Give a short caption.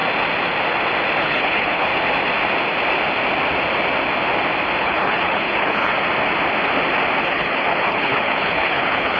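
Waterfall pouring onto rocks, a steady, unbroken rush of water.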